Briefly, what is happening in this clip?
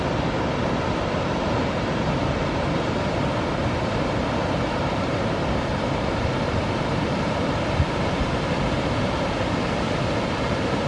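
Steady rush of a mountain creek's waterfall cascading over granite.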